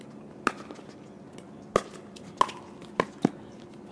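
Pickleball rally: paddles striking the plastic ball back and forth, five sharp pops, the last two close together near the end.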